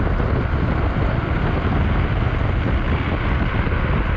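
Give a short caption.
Steady rush of wind buffeting the microphone of a camera mounted on a drift trike speeding downhill, mixed with the rumble of its wheels on wet asphalt.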